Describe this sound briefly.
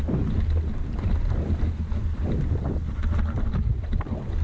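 Wind buffeting the microphone of a camera riding on a mountain bike, with the bike rattling and knocking over a rocky dirt trail on a fast downhill descent. A steady heavy rumble runs under frequent short jolts and clatters from the rough ground.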